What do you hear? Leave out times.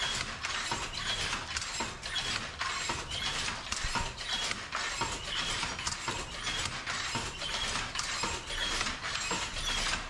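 Wooden handloom clicking and clattering as the weaver works the weft, a quick irregular run of small knocks that goes on without a break.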